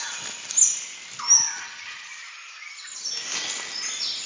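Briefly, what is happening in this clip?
Tropical forest birds calling: many short high chirps and whistles.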